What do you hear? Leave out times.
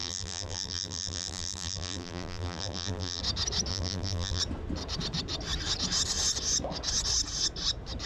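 Swallow nestlings begging.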